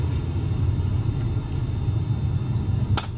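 Steady low background rumble, with a single sharp click near the end as a metal hand trowel is picked up.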